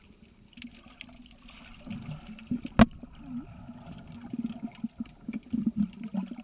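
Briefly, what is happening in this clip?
Muffled underwater sound picked up by a submerged camera: a steady low water rush with gurgling, and a few sharp clicks or knocks.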